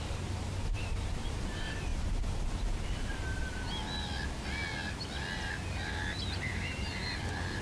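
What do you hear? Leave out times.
A flock of gulls calling.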